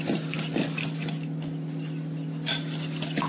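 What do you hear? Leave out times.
Eggs being beaten in a stainless steel bowl.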